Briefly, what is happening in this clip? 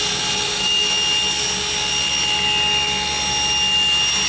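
Table saw running steadily, its sound shifting a few times as a walnut workpiece held in a sled fixture is fed through the blade.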